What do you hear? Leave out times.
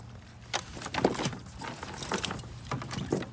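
Irregular knocks, clatters and rustling as a landed fish and fishing gear are handled on a plastic fishing kayak's deck, over a steady low hum.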